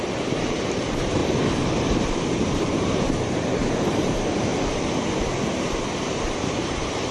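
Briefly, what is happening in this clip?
Sea surf washing in over the sand, with wind buffeting the microphone.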